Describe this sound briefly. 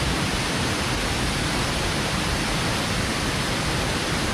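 Steady rushing roar of a tall waterfall, about 120 metres high, heard close to its foot.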